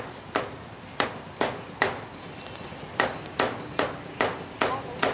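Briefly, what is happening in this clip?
A cleaver chopping roast beef on a thick round wooden chopping block.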